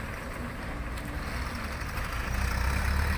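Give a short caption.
Mitsubishi L300 box truck's engine running as the truck pulls away, a steady low rumble.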